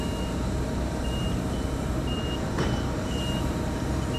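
Vehicle reversing alarm giving a short high beep about once a second, over a steady low rumble.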